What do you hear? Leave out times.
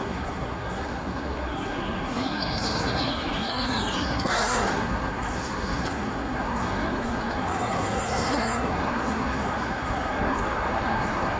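Small birds chirping repeatedly over a steady outdoor rush of background noise.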